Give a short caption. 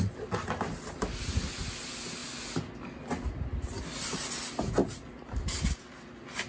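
Cardboard packaging being handled: an iMac's outer carton sliding off the inner box and its flaps being opened, with rubbing and scraping broken by irregular knocks and bumps.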